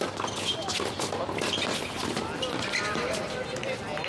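Tennis balls struck by rackets in a quick doubles point: a serve and then a string of sharp, separate hits, with voices shouting in the second half.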